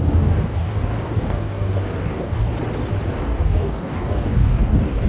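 Water rushing past the hulls of a Hobie Tiger F18 catamaran under sail, with wind buffeting the microphone: a steady rushing noise over a heavy, fluttering low rumble.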